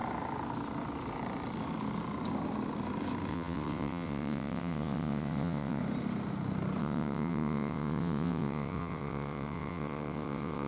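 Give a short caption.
A model steam launch's Saito steam engine running steadily as the boat cruises on a pond, heard from a distance under a steady outdoor background.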